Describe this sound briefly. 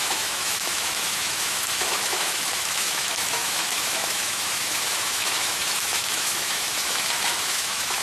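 Steady rain falling, an even hiss dotted with many small drop ticks.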